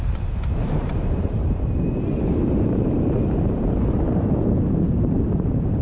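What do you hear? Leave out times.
Wind buffeting the microphone of a selfie-stick camera during tandem paraglider flight.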